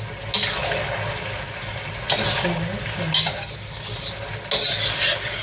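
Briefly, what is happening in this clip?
Metal spatula stirring and scraping around a stainless steel wok, with irregular clinks and scrapes in runs, over the low sizzle of bean curd skin, mushrooms and scallops cooking down in their sauce.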